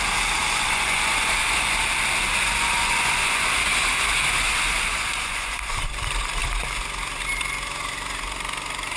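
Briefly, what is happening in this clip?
Go-kart engine running at speed, heard from on board the kart, its pitch rising and falling as the kart speeds up and slows.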